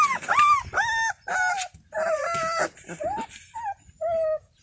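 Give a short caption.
Siberian husky puppies whining in short, high-pitched cries that rise and fall.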